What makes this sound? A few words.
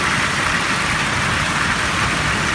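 rain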